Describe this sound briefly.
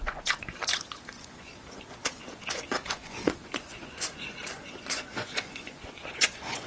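Close-miked eating of spicy instant fried noodles: noodles drawn into the mouth and chewed, with many irregular sharp wet clicks and smacks of the mouth.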